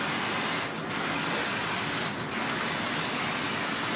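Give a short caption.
Electric sprayer running and hissing steadily as it sprays a fine mist.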